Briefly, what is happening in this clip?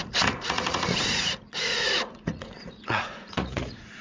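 Cordless DeWalt drill driving screws into sheet-metal roofing: a short run of the motor.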